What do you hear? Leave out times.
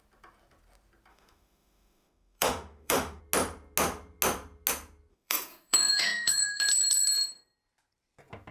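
Disassembly of a rusty antique potato peeler with hand tools.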